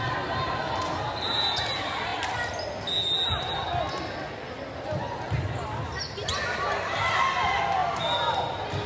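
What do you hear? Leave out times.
A volleyball rally in a gymnasium: the ball being struck several times, sharp hits echoing in the hall, among players' and spectators' voices calling and talking.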